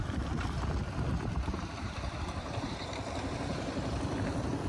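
Wind buffeting the microphone: a loud, uneven rumbling rush with no engine note in it.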